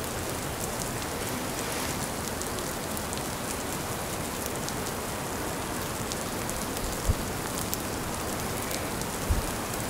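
Light rain falling steadily, a soft even patter with scattered ticks of single drops. A few soft low thumps come in the last few seconds.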